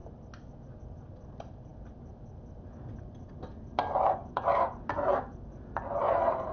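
Metal fork scraping across a plate: three short scrapes about four seconds in, then one longer scrape near the end.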